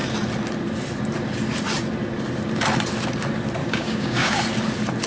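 Soft, scattered swishes and rustles of hands smoothing down and handling a plastic chalk-transfer stencil on a fabric pillow, over a steady low hum.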